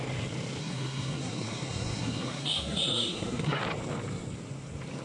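Motorbike engine running steadily while riding, with road and wind noise. Two short high-pitched beeps about two and a half seconds in.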